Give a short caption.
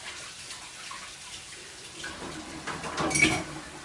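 Water being poured and mixed by hand into a heap of flour.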